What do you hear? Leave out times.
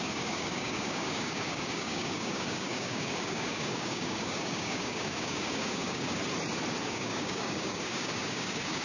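Bregalnica river in flood after heavy rain, its swollen, fast-moving water rushing and churning in a steady, dense roar of noise that grows slightly louder.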